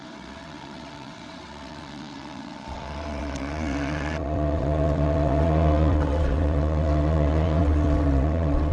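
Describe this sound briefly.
Bobcat E42 mini excavator's diesel engine running steadily while the machine digs with its bucket.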